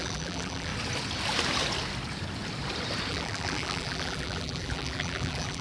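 Steady wash of sea water, swelling briefly about a second in.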